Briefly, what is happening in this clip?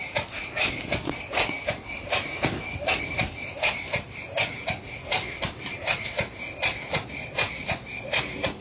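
Stuart model beam engine running steadily on compressed air.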